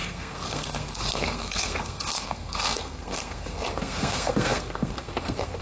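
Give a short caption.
Close-miked eating: biting into and chewing raw lettuce, with irregular crisp crunches and wet mouth clicks.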